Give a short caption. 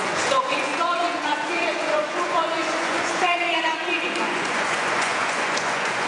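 An audience applauding while a woman keeps speaking into the podium microphones over the clapping.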